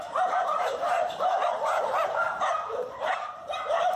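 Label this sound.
dog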